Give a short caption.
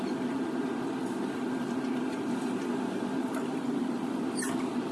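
Steady low mechanical hum with a few steady tones in it, like a motor or fan running.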